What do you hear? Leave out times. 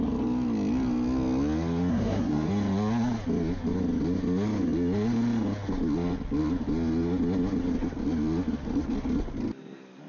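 Sherco 125 enduro bike's engine revving up and down continuously as it is ridden on a rough trail.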